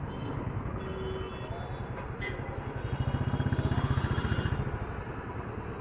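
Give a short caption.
Motorcycle engine running in slow stop-and-go traffic.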